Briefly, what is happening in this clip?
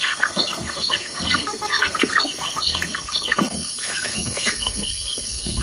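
Chickens clucking and chicks peeping.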